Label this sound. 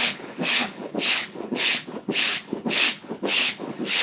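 foot pump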